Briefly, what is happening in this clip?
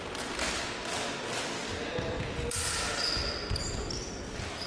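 Sabres clashing in a fencing bout.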